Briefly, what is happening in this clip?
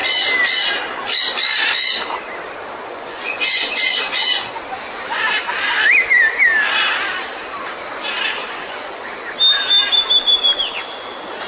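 Birds chirping and calling, short chirps and whistled notes through the whole stretch.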